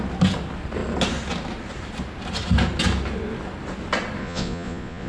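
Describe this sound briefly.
Kittens scuffling on a sheet-covered board.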